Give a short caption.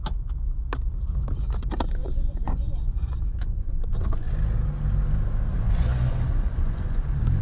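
Steady low engine and road rumble heard from inside a car cabin as the car moves off a ferry deck.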